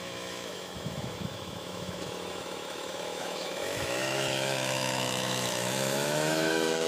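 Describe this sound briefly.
Radio-controlled old-timer model airplane's motor and propeller running in flight, growing louder as the plane makes a low pass.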